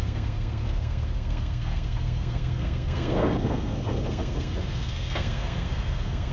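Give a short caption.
Inside-the-cab sound of a 1984 Daihatsu Hijet 1000 on the move: its three-cylinder engine running steadily under a constant low road rumble. A brief louder burst of noise comes late on.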